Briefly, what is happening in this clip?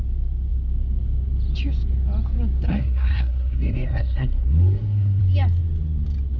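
Chevrolet Spark's small engine running on the move, heard from inside the cabin.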